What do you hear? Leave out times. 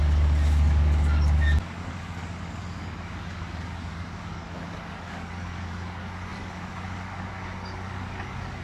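Heavy dump truck's diesel engine running loud with a deep, steady drone while its tipper body is raised to unload dirt.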